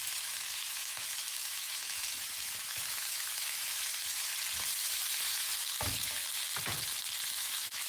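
Vegetables sizzling in a non-stick wok on a gas hob, with a steady hiss and small crackles. A spatula stirs them, scraping and knocking against the pan several times in the second half.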